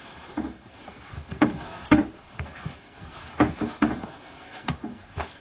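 Hands pressing and turning biscuit dough in a metal mixing bowl on a wooden board: a series of irregular dull knocks with rubbing between them as the dough is brought together.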